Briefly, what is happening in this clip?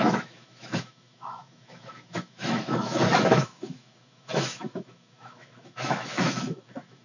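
Dogs barking at trespassers in about five separate bursts.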